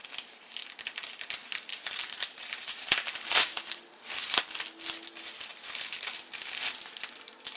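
Plastic bubble wrap crinkling and crackling as it is pulled open by hand, with irregular sharp crackles throughout.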